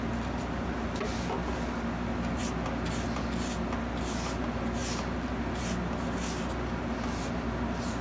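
Paintbrush strokes on canvas, a soft scratchy brushing repeated at irregular intervals, with one sharp click about a second in. A steady low hum of room tone lies underneath.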